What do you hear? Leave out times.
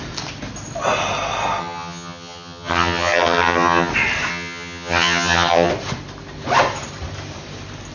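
Zipper on a fabric pet playpen being pulled along to close the mesh top, in three long pulls and a short last one.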